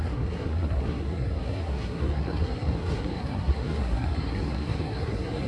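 Passenger train running on the rails, a steady low noise heard from an open carriage window as the train enters a station platform.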